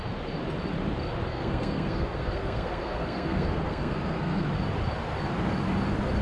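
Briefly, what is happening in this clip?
Town street traffic: motor vehicles running and passing, a steady rumble with no single stand-out event.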